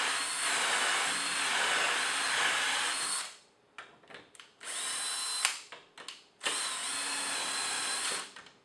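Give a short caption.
Cordless drill driving the three bits of a Blum Ecodrill hinge-boring jig, running in bursts with a steady whine.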